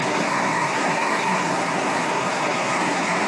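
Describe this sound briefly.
Clamco 120 shrink tunnel running: the steady rush of its hot-air blower, with a faint steady whine in it.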